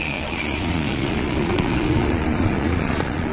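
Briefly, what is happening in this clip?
Small motor scooter engine approaching and passing close by.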